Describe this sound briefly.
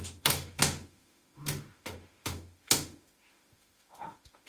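Baby kicking its legs in a full bathtub, making a string of short water splashes.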